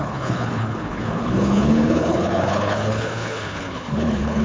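Engine of an open-top two-seat sports car accelerating away, its pitch rising, with a brief drop in level about three and a half seconds in before it picks up again.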